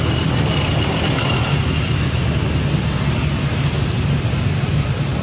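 Steady outdoor background noise: an even low rumble with a hiss above it, without clear breaks or distinct calls.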